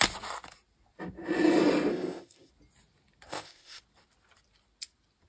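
Paper hot-cocoa packets handled and slid across a tabletop: a short rustle with a click, then a louder scraping rub lasting about a second, and a couple of light taps.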